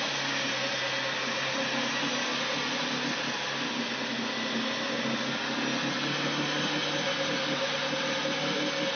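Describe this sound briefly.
Off-road 4x4's engine running steadily while it is winched through deep mud, with a whirring winch motor.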